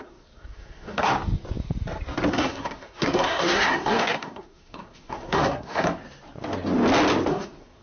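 Hard plastic body panel of a Honda TRX300EX quad being wrestled off the frame by hand: a series of loud knocks and clatters, some short and some dragging on for about a second.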